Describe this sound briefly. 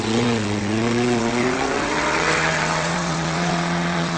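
1984 Datsun/Nissan pickup truck engine revving up and dropping back again and again as it drives through mud, over a steady hiss.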